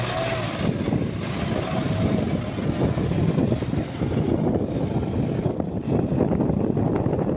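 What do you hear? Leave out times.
Kubota farm tractor's diesel engine running steadily under load as it drags a rotary tiller through flooded paddy mud.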